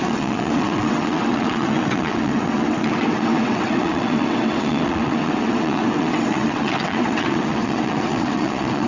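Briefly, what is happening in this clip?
JCB 3DX backhoe loader's diesel engine running steadily under load as the backhoe works, with a few sharp knocks and scrapes of the steel bucket against broken concrete.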